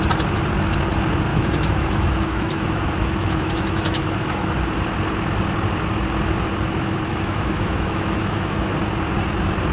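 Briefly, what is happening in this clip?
A steady background hum with a faint steady tone.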